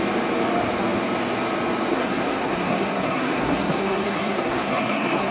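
Steady hum of a JR 205 series electric multiple unit standing at the platform, from its onboard auxiliary equipment and air conditioning. A short high tone sounds about four and a half seconds in.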